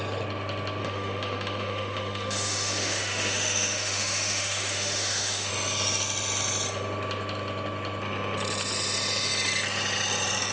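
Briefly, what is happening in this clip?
Homemade lathe's electric motor running with a steady hum as a knife edge is honed on its MDF honing wheel.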